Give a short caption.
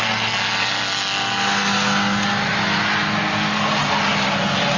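Several small tuner-class race cars running around a short oval track, their engine notes rising and falling continuously as they accelerate and lift through the turns.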